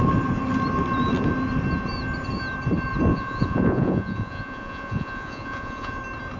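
Intermodal freight train rumbling away into the distance, fading out, with a steady high whine running over the rumble. Birds chirp faintly above it.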